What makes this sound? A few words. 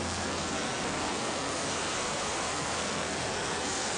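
surf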